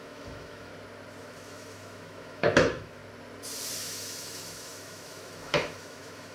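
The heavy lid of a red enamelled cast-iron casserole is lifted off and set down with a loud metallic clank. A hiss follows, starting suddenly and fading over a couple of seconds, and then a second, shorter clank. A steady low hum runs underneath.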